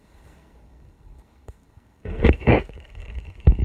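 Faux fur coat fabric rustling close to the microphone: a quiet first half, then two loud rubbing rustles about halfway through and a single sharp click near the end.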